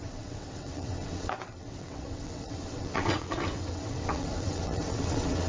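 Tomato and meat sauce with sweetcorn sizzling in a stainless steel pot on a gas hob, slowly growing louder. A wooden spoon knocks against the pot a few times.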